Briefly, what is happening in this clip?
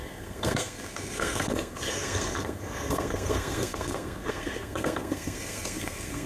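Handling noise: irregular light clicks and taps as the diecast model car and the camera are handled.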